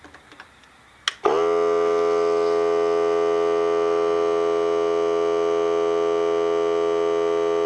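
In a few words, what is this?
air compressor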